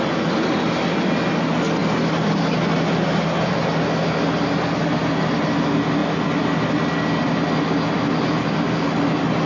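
Heidelberg QM-DI offset printing press running under power with no job on it: a steady mechanical hum from its rollers and drive, with one faint click about one and a half seconds in.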